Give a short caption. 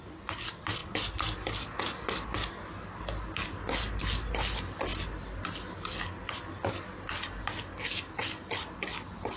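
Metal teaspoon stirring and scraping a thick, gloopy dish-soap and baking-soda mixture in a plastic container, with frequent clicks of the spoon against the plastic.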